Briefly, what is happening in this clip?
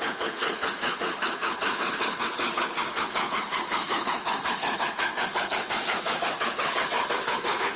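Romanian steam locomotive 131 060 starting away and accelerating hard.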